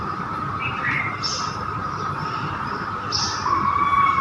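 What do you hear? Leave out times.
Birds chirping and calling: short high chirps scattered throughout and, now and then, a curved falling call, over a steady high thin tone.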